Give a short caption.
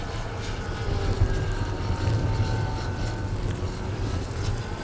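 Propeller and motor of a large radio-controlled scale model Dewoitine D.26 droning as it flies overhead.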